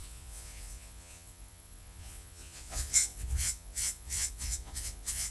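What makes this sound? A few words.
food shaving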